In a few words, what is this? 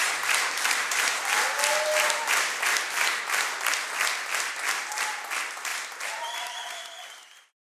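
audience applause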